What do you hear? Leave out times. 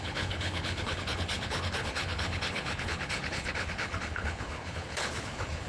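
Siberian husky panting fast and steadily, winded from running on a treadmill.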